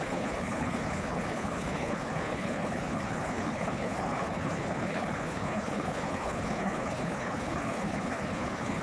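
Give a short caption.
Fast mountain river rushing steadily over rocks and rapids.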